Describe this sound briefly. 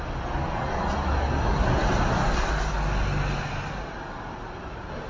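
Urban traffic noise heard from a tram halted at a stop.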